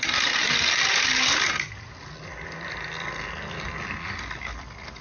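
Battery-powered Thomas TrackMaster toy engine's small geared motor running as it drives along the plastic track. About half a second in there is a sudden loud burst of noise lasting about a second and a half.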